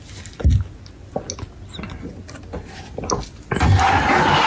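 Drinking from an opened plastic gallon jug of distilled water: a dull knock from handling the jug about half a second in and faint clicks, then about a second of louder breathy, rustling noise near the end.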